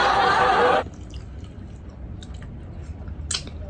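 A loud, dense burst of sound cuts off sharply about a second in. Then quiet eating sounds follow: chewing and small mouth clicks, with a couple of sharper smacks.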